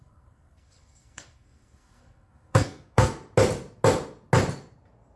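Claw hammer striking the metal plate of a 1955 Willys inner door latch assembly, five sharp blows about half a second apart in the second half, straightening a bent ear on the plate.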